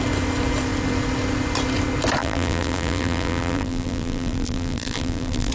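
Dumplings deep-frying in hot oil: a soft, steady sizzle with a few light clicks of wooden chopsticks, over a low steady hum. The sizzle drops away about three and a half seconds in, leaving the hum.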